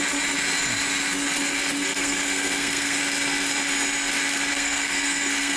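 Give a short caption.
Silvercrest countertop blender running at full speed: a steady motor hum under a dense whirring hiss as it grinds pieces of a glass soft-drink bottle into powder.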